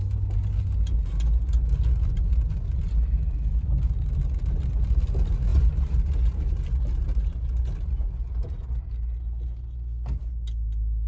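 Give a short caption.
1995 Land Rover Discovery's engine and road noise heard from inside the cabin as it pulls away and drives at low speed.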